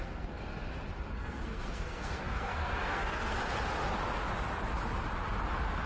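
Freight cars rolling slowly over a railroad bridge, a steady low rumble, with a road vehicle passing beneath that grows louder from about halfway in.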